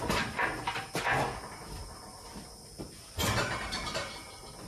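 Metal clunks and knocks, then a longer scrape about three and a half seconds in, as the cylinder head hanging from the engine hoist is shifted and lowered onto the engine block.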